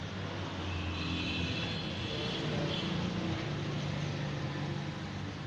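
Steady motor-vehicle engine noise with a low hum that shifts in pitch, and a faint high tone for about two seconds near the middle.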